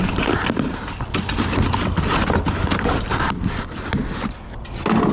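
Mailed package being opened by hand: packaging rustling and tearing, with a series of sharp clicks and knocks as it is handled.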